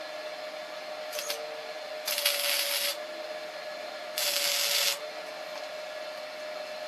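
Arc welding tacks on steel brackets: a brief crackle of the arc, then two tack welds, each a sizzling burst of under a second. A steady hum runs underneath.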